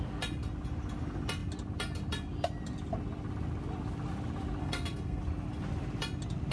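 Metal cooking utensils clinking sharply against a flat metal griddle, about eight irregular strikes, over a steady low rumble of street traffic with a constant hum.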